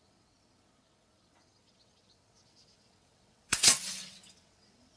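A silenced .177 Daystate FAC PCP air rifle fires one shot about three and a half seconds in: a sharp crack, a second crack a moment later, and a short fading tail.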